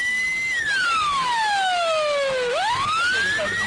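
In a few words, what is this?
siren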